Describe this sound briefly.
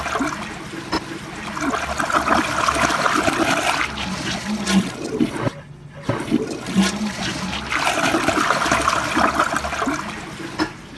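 Toilet flushing: water rushing and swirling round the bowl as it pulls a handful of plastic play balls down.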